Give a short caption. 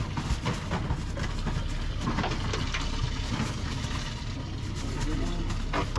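Steady low rumble on a small fishing boat.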